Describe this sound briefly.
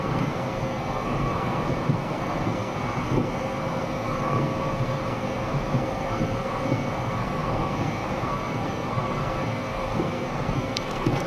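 Box truck's cab at highway cruising speed, about 70 mph: steady road and engine rumble with a constant droning hum.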